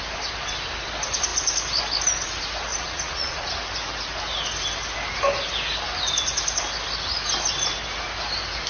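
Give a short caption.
Small birds chirping now and then, with a few quick buzzy trills, over a steady background hiss.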